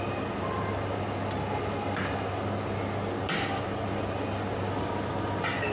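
Spoon stirring a creamy stew in a stainless steel pot, clicking sharply against the pot a few times, with the loudest click about three and a half seconds in, over a steady low hum.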